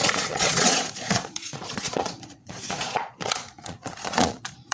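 Clear plastic blister packaging and its cardboard backing card crinkling and crackling in irregular bursts, with clicks, as a toy package is pulled apart by hand.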